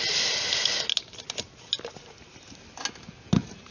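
Plastic lamp housing rubbing in its greased rubber grommet as an oval Truck-Lite stop/tail lamp is pressed into the mount: about a second of rubbing, then a few small clicks and taps, the sharpest about three and a half seconds in.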